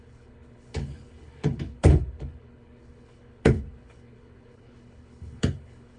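A shower head and its fittings knocking and clacking as it is handled and threaded by hand onto the shower arm: about five sharp, short knocks at uneven gaps, the loudest about one and a half seconds in.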